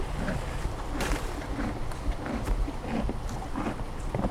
Unnamed Road, Saint-Bonnet-le-Chastel, France - Horse eating and farting
France métropolitaine, France, 28 August, 18:30